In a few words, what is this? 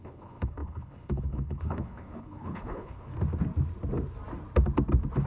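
keyboard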